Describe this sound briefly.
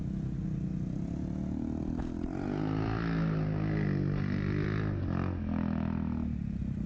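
ATV engines running close by, with a steady low drone underneath.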